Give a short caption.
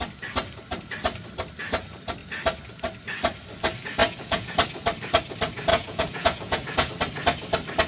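Fowler steam roller under way.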